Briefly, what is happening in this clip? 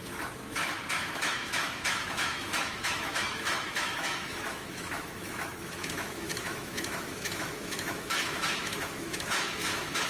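Horizontal flow-wrap packing machine for plastic forks running, its chain-driven infeed lugs, film feed and sealing jaws making a fast, even, repeating clatter of knocks.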